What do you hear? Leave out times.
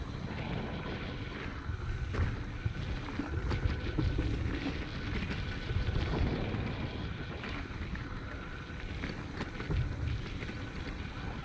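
Mountain bike riding fast down a dirt singletrack: tyres rolling over dirt and leaves, with the clatter of the bike over bumps. Wind buffets the microphone in repeated low surges.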